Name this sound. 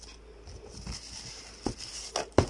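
tissue paper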